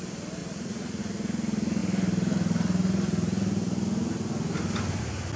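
Diesel engine of a Komatsu PC228 excavator running under working load, a steady low drone that swells to its loudest about two to three seconds in and then eases off.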